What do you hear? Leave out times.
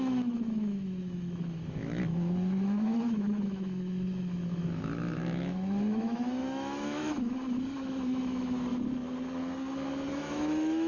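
Sportbike engine heard onboard at speed on a race track, its pitch climbing under acceleration and sinking under braking several times over, with sudden drops at gear changes, over steady wind rush.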